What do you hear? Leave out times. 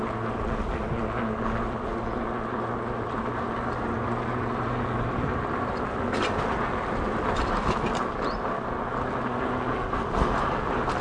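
A motor vehicle's engine running steadily while moving, its hum shifting in pitch now and then, with a few clicks.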